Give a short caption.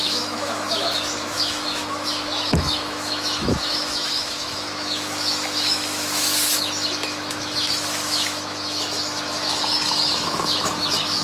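Steady low hum with faint bird chirps.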